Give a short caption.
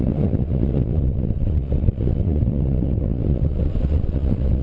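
Airflow rushing over the camera's microphone on a paraglider in flight: a steady low rumbling wind noise.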